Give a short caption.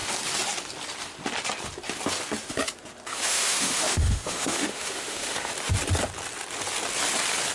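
Clear plastic wrapping crinkling and rustling as it is pulled off a cardboard box and crumpled by hand.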